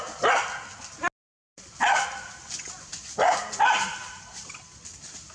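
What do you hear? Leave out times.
Dog barking in short loud bursts.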